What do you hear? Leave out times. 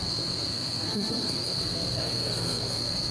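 Crickets trilling in one steady, unbroken high note, over a faint low hum.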